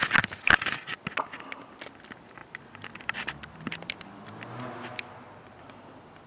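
Sharp, irregular clicks and crackles, dense in the first second and a half and thinning out after. From about five seconds in, a faint, steady, high pulsing chirp of crickets.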